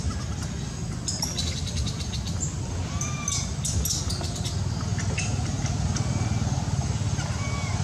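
Outdoor background: a steady low rumble with scattered short high chirps, and a few brief arched squeaks about three, six and eight seconds in.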